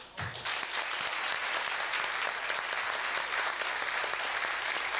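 Studio audience applauding steadily, starting about half a second in.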